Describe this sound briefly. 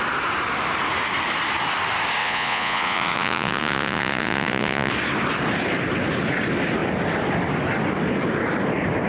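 Formation of Aermacchi MB-339 jet trainers flying past: loud, steady jet noise.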